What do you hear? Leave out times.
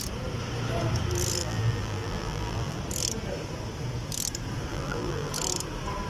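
A ratchet handle turns a hand tap, cutting a new thread into a damaged M10 bolt hole in an engine so it can take a steel coil thread insert.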